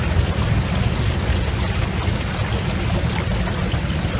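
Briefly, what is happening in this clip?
Shallow stream spilling over a low step in its bed: a steady babble of running water.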